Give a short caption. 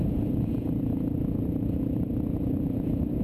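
Motorcycle engine running steadily at road speed, heard from the bike carrying the camera, over a constant rush of wind and gravel road noise.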